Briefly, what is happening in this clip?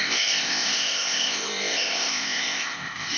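Radio-controlled touring cars running, their motors revving up and down continually as they accelerate and slow around the course, sometimes more than one at once.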